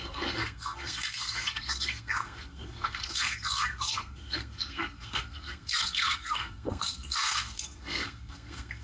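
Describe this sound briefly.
Frosty ice blocks being bitten and chewed, crunching and crackling sharply close to the microphone. The crunches come in quick clusters with short pauses between bites.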